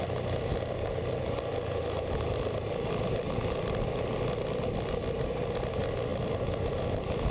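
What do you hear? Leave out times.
Vintage motorcycle engine running steadily under way, recorded from a camera on the bike, with a constant rush of wind and road noise.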